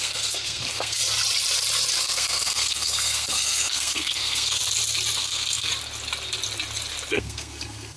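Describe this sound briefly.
Chicken pieces sizzling and crackling as they deep-fry in hot oil in a steel kadai.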